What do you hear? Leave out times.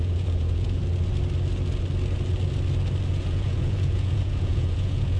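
1997 Chevrolet Corsa Wind's fuel-injected engine droning steadily, heard from inside the cabin at highway speed.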